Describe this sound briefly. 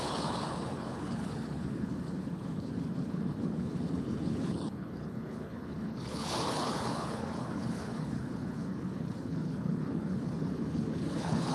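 Sea waves breaking on a beach.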